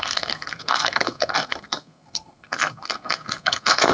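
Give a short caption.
Trading cards being handled in plastic sleeves and wrappers.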